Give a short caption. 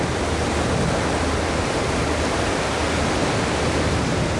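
Ocean surf breaking just offshore and washing up the sand at the water's edge: a loud, continuous rushing that swells and eases only a little.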